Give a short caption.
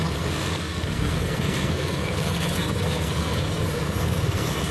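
Komatsu D85 crawler bulldozer's diesel engine running steadily under load as the dozer pushes broken rock and soil with its blade.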